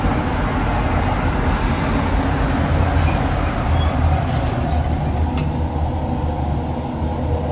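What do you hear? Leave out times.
Schindler passenger lift car travelling down, heard from inside the car.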